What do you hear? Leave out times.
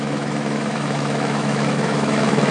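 Eurocopter AS350 B3 single-turbine helicopter approaching, its steady engine and rotor sound growing louder throughout.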